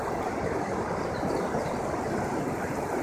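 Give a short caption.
River water rushing steadily over a small waterfall and shallow rock-ledge rapids.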